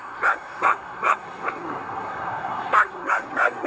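Long-haired dachshund barking at a feather: four sharp barks in quick succession, a pause of about a second and a half, then a faster run of barks near the end.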